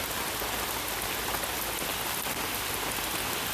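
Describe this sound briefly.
Steady rain falling on a forest canopy: an even hiss of drops on leaves, with scattered louder single drops pattering close by.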